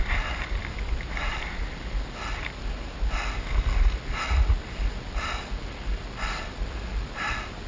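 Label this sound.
breathing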